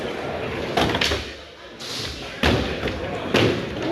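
Skateboard wheels rolling on a wooden mini ramp, with hard clacks and thuds of boards landing on the ramp about a second in, around two and a half seconds in, and again near the end.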